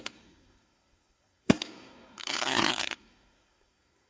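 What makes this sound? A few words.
fireworks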